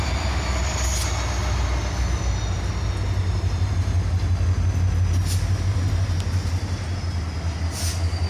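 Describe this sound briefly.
Freight train of covered hopper cars rolling slowly past with a steady low rumble.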